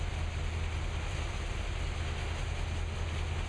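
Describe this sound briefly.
Carbureted engine with a Lunati solid-lifter camshaft idling steadily, its valve lash freshly reset to fourteen thousandths hot, intake and exhaust.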